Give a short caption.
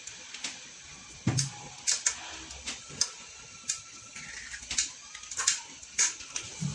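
Eggs being cracked and separated by hand over a plastic bowl.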